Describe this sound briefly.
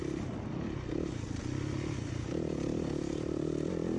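Yamaha 250 cc single-cylinder dirt bike engine under race load, revving up and dropping back over and over as the throttle is worked.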